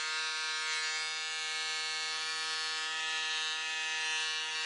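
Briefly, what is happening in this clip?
Pink Power electric cordless scissors running with a steady buzz as they cut through four layers of satin.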